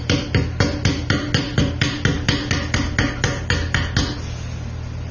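A knife hacking repeatedly at a fish's hard mouth and bones: about twenty sharp knocks at about four a second, stopping about four seconds in.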